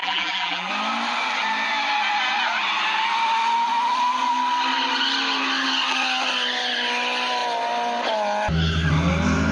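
Drift cars' engines revving up and down with tyres squealing as they slide through the corners. About eight and a half seconds in the sound changes abruptly and a heavier low rumble comes in.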